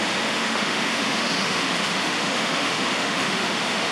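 Steady, even outdoor background hiss with no distinct sound standing out.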